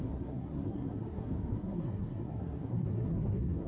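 Steady low road and engine rumble inside a moving car's cabin, swelling slightly about three seconds in.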